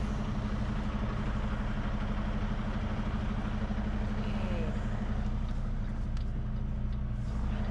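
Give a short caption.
Kenworth semi-truck's diesel engine running steadily at low revs, heard with the driver's window down, with a few stretches of hiss over it.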